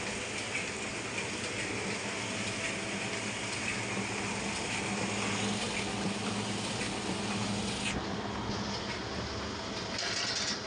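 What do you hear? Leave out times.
Ryobi 3302H two-colour offset printing press running at full speed, about 10,000 sheets an hour, a steady mechanical whir and hiss.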